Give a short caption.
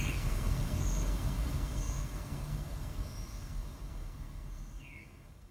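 Outdoor ambience.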